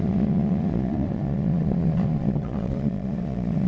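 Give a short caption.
Mercedes-Benz Citaro O530 city bus's OM906hLA six-cylinder diesel running under way, heard from inside the passenger cabin, its engine note rising and falling as the bus drives.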